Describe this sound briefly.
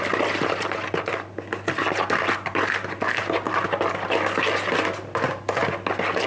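Electric hand mixer running steadily, its beaters churning a wet batter of creamed butter, sugar, egg and milk in a bowl, with two brief dips in level.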